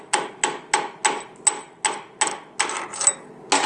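Chipping hammer knocking the slag off a freshly laid 7018 stick-weld fillet bead on steel: sharp metal strikes, about three a second, each with a short ring, and a longer scraping stroke near the end.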